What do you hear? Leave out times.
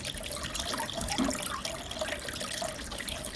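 Steady trickling and bubbling of aquarium water, with many small pops and crackles throughout.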